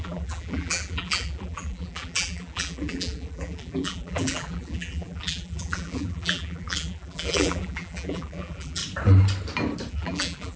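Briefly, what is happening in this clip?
Two people eating quietly.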